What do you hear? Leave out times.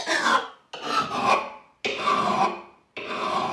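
Hand file rasping across the rusty metal handle bow of antique tailor's shears.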